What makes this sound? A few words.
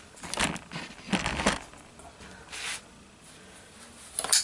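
folding knife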